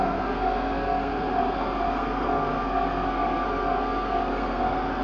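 Japanese level-crossing warning bell ringing steadily at about two dings a second, heard from inside a car waiting at the crossing. A second, higher steady tone joins about a second in.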